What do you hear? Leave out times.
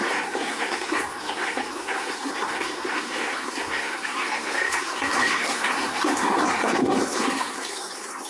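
Toilet flushing.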